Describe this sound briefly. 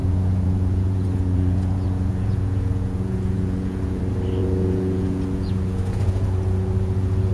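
Steady low machine hum, like an engine idling, holding one pitch with a slow swell and fade.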